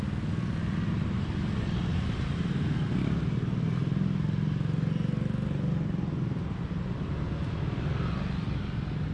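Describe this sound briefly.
Motor scooter traffic passing on a busy street: a steady mix of small engines running and tyre noise.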